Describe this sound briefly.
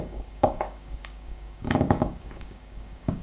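A plastic Play-Doh tool with a flat end pressed and tapped onto modelling dough on a tabletop: a string of soft, uneven taps and clicks.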